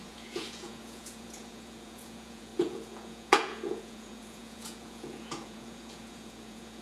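A few scattered knocks and taps of hands and onion slices against the inside of an enamelware tamale steamer pot, the loudest clunk about three seconds in, over a steady low hum.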